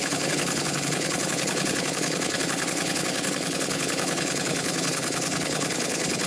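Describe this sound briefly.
Stuart triple expansion model steam engine running steadily on compressed air, giving a fast, even run of exhaust beats. The water pump and vacuum pump are disconnected, so only the engine itself is heard.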